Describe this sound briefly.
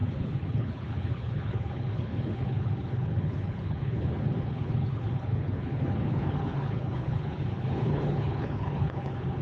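Steady traffic noise heard from a moving motorcycle.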